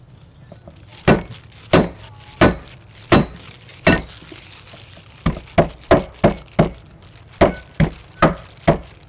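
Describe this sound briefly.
Cleaver chopping on a thick round wooden chopping block: sharp, loud chops, first a few slow ones.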